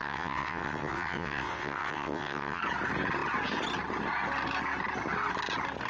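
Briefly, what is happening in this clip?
A large flock of demoiselle cranes calling, many overlapping calls at once.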